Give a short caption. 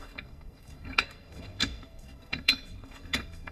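Allen key working a hex-headed bolt out of the lower brace of an electric power steering column.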